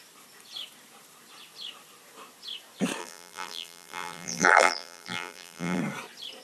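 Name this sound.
dog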